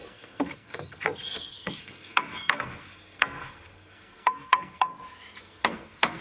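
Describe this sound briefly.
Interlocking timber log-cabin wall planks being knocked down into place.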